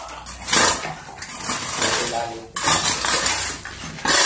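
A metal hand tool striking and chipping broken concrete rubble, three sharp clinking blows about one and a half to two seconds apart.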